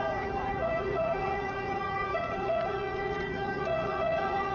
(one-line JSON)
{"title": "Via S.Giovanni in Laterano", "date": "2011-10-15 16:05:00", "latitude": "41.89", "longitude": "12.50", "altitude": "55", "timezone": "Europe/Rome"}